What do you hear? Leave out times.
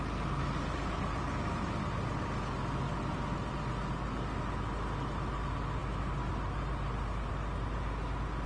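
Diesel farm tractor engines running steadily.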